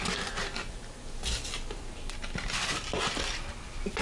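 Wooden chopsticks handling slightly frozen beef short ribs into a stainless steel pressure-cooker pot: a few light, separate clicks and knocks.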